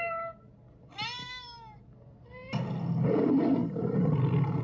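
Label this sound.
cat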